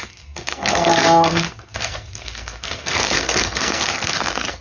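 Clear plastic plant sleeve crinkling and rustling as it is pulled up and off a potted plant, with a brief vocal sound about a second in.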